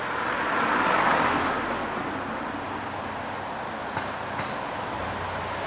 Soundscapes > Urban
Splott - Loud Scrambler Cars Lorries Footsteps - S Park Road Bridge
Recorded on a Zoom H4N.
fieldrecording, splott, wales